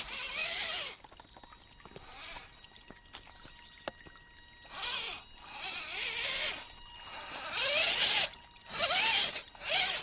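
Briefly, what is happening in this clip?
Radio-controlled rock crawler's electric motor and gearbox whining in short stop-start bursts as it climbs over rocks through a shallow stream, with water splashing under the tyres.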